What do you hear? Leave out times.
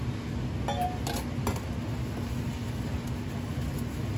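Steady low hum of a commercial kitchen's ventilation fan.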